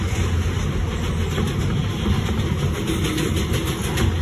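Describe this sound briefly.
New York City subway train running at speed, heard from inside the car: a steady, loud rumble of wheels on rail and car running gear.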